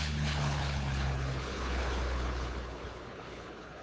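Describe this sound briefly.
Lockheed P-3C Orion's four Allison T56 turboprops at take-off power as it climbs out.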